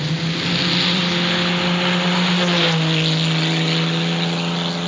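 Dirt-track race car engine running hard as a car passes on the track, over a rushing noise; the engine note drops a little about three seconds in.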